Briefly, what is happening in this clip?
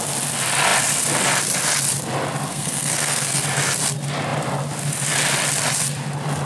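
Dry crumbled concrete scooped by hand and poured through the fingers back onto a pile: a gritty, crackling trickle of falling granules, with crunching as the hands dig in again.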